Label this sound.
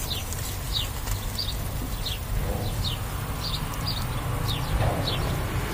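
goat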